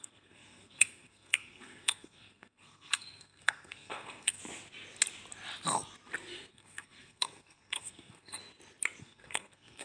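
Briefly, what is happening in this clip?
Close-miked chewing of soft gummy pizza candy: wet, sticky mouth sounds with irregular sharp lip smacks.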